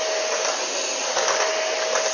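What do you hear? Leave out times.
Shark Duo Slim upright vacuum cleaner running steadily while vacuuming a tiled floor: a constant motor rush with a steady whine on top, and brief clicks now and then.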